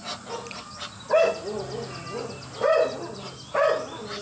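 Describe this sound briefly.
An animal calling loudly and repeatedly.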